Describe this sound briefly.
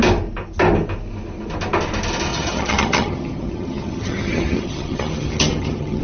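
Kone EcoDisc gearless traction elevator travelling upward.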